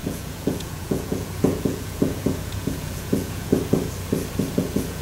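Marker pen writing on a whiteboard: a quick run of short, faint strokes as two kanji are written.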